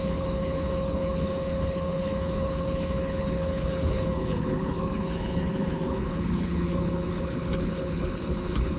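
Heavy diesel engine idling steadily with a constant whine over its low rumble, and a single sharp metallic knock near the end.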